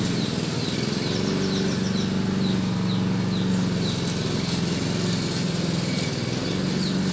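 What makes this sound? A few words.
engine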